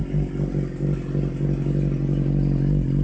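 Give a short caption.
Suzuki GSX-R600 K9's inline-four engine being started.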